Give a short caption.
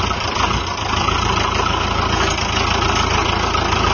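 Tractor engine running steadily under load as the tractor, with a log chained across its rear wheel for grip, pulls itself out of deep mud.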